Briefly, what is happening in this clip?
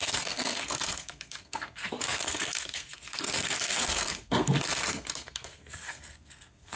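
Plastic wrapping, a padded poly mailer and tissue paper crinkling and rustling as hands pack them, in irregular stretches broken by short pauses.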